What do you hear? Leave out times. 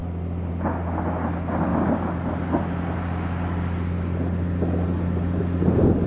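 Road traffic passing, over a steady low hum.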